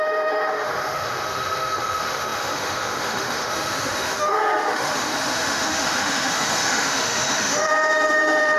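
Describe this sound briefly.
Fouled Nathan K5LA24 five-chime horn on a Norfolk Southern freight locomotive: a long blast, a short blast.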